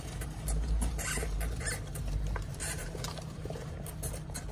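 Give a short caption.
Dwarf hamsters scurrying and rustling through wood-shaving bedding and nibbling cauliflower.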